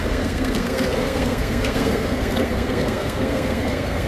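Flowing water rushing steadily.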